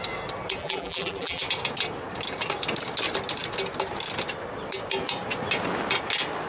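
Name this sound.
ratchet wrench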